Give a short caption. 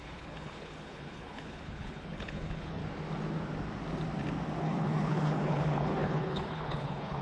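Road traffic: several vehicles pass in swells of tyre and engine noise.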